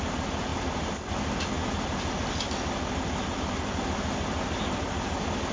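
An engine idling steadily with a low, even rumble.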